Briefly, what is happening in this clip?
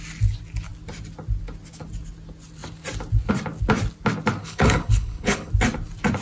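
Paintbrush strokes on an oil-painting panel: faint scratchy scrubbing and dabbing that comes and goes.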